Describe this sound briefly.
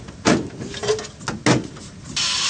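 Clicks and knocks of sheet-steel computer chassis parts and a circuit board being handled and pushed back into place.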